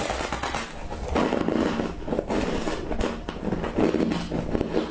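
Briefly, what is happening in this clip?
Loud, dense crunching and crackling of fluffy freezer frost being bitten and chewed, mixed with the crumbly frost breaking apart in the fingers.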